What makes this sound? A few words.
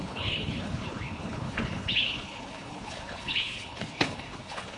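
bird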